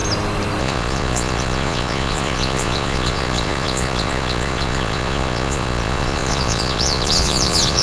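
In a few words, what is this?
bird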